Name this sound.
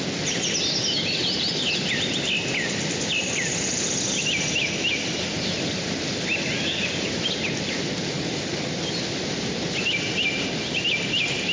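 stream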